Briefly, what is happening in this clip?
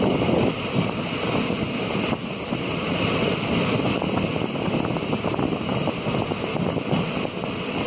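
Passenger train running along the track, heard from the coach doorway: a steady rumble of wheels on rail with a stream of small clicks and clatter, and wind buffeting the microphone.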